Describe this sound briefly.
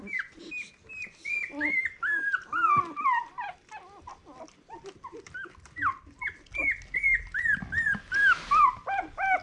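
A litter of two-week-old miniature Australian cattle dog puppies whimpering and squeaking, a constant overlapping stream of short high cries, most falling in pitch.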